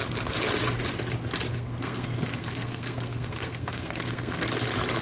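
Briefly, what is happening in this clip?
Irregular rustling and light plastic clicking of a hand rummaging through a stash of nylon zip ties, over a steady low hum.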